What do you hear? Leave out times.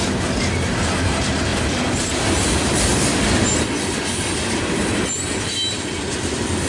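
Loaded coal train's hopper cars rolling past.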